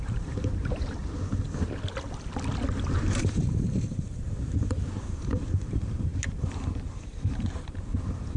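Wind buffeting the microphone and water sloshing around a wading angler, with a few scattered sharp clicks from the spinning rod and reel being cast and worked.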